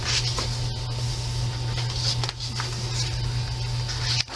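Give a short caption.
Steady low electrical hum and hiss, with soft paper rustles as a page of a coloring book is turned.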